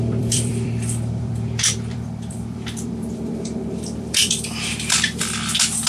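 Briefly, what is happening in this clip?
Small clicks, taps and rustles of a largemouth bass being handled and a jig being unhooked from its mouth.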